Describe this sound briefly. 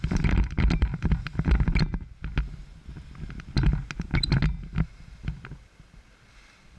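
Gusty wind buffeting an action camera's microphone.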